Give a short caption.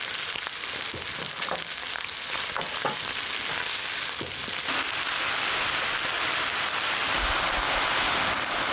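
Bacon, garlic and vegetables sizzling in a foil-lined pan, a steady frying hiss.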